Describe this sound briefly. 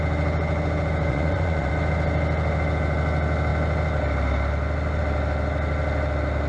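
Fiatagri 100-90 tractor's diesel engine running steadily, working the front loader as it lifts a round hay bale.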